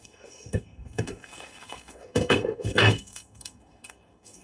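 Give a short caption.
Metal cooking pots and their glass lids clinking, knocking and scraping on a glass-ceramic hob as the pots are moved about.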